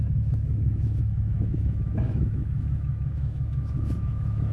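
Jeep Cherokee XJ's engine running at low revs as it crawls slowly along a trail, a steady low rumble. A faint steady high whine comes in about two seconds in.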